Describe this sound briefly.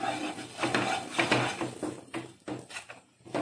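Plastic slotted spatula scraping and knocking against a nonstick pan as it stirs and folds a thick milk-powder burfi dough, which is cooking down to the point where it no longer sticks to the pan. Two brief taps early.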